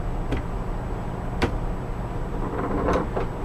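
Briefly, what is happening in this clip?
Plastic snap clips of a Compaq CQ62 laptop's LCD bezel popping loose as the thin bezel is pried off the screen lid: irregular sharp clicks.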